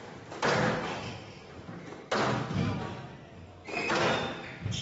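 Squash ball being hit back and forth in a rally: sharp racquet and wall hits, about five in all, each ringing briefly in the hall.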